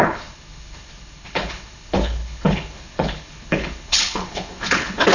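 Knocks on a door, three quick raps right at the start. They are followed by a run of duller thuds, about two a second, with a sharper clack near the end.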